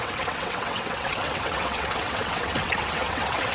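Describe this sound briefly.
Steady sound of running water trickling in a stone-lined channel.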